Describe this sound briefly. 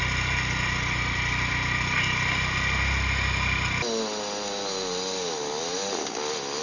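Honda ATV engine running and revving as the quad churns through deep muddy water, with water splashing at the wheels.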